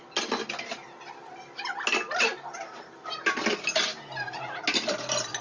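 Stainless-steel dishes, a bowl and a tumbler, being washed by hand at a sink, clinking and clattering against each other and the basin in irregular knocks, a few each second.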